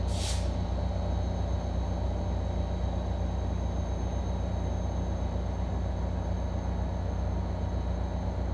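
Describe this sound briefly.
Caltrain diesel locomotive idling at the platform with a steady low engine drone.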